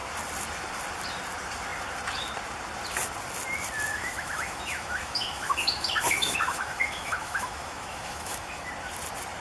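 Male white-rumped shama singing: a burst of quick, varied whistled notes, sliding up and down, lasting about four seconds, over a steady background hiss.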